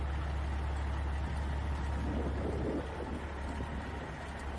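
Truck engine running with a steady low rumble, a little quieter from about three seconds in.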